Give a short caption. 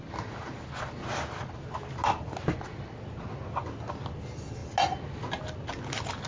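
Hands handling an ammo-style storage tin and its contents: scattered clicks and knocks of hard items being picked up and set down.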